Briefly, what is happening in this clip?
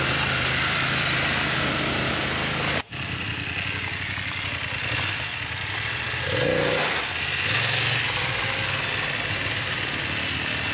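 Motorcycle engine running under way with wind and road noise.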